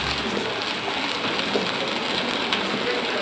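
A steady crackling hiss dotted with many small ticks, like rain falling on a surface.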